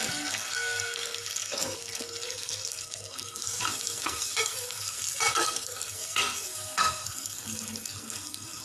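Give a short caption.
Sliced onions and pandan leaves sizzling in a stainless steel saucepan.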